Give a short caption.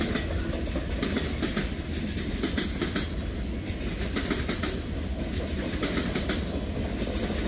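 Manifest freight train's covered hoppers and tank cars rolling past close by: a steady heavy rumble of wheels on rail, with a regular clickety-clack as the wheels cross rail joints.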